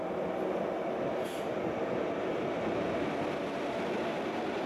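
Freight train of tank wagons, hauled by a Škoda class 182 electric locomotive, passing close by: a loud, steady rumble of wheels on the rails, with a short high hiss about one and a half seconds in.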